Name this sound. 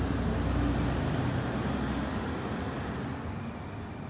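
vehicle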